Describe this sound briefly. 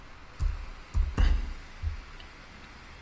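A few computer keyboard keystrokes and mouse clicks, scattered with pauses between them, as a value is typed into a form field.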